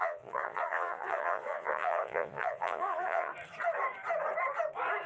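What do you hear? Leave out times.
German Shepherd barking rapidly and without pause, the aggressive barking of a dog working a decoy in bite training.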